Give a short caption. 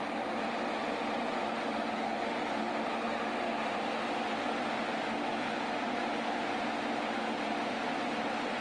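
JR Kyushu 783 series electric train standing at the platform, its on-board equipment humming steadily at an even level with several held tones.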